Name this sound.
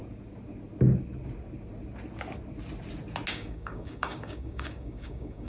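handling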